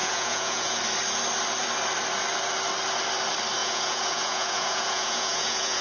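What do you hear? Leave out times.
Milling spindle with a small end mill cutting a clear plastic block, with a vacuum hose pulling away the chips: a steady whine over a rushing noise.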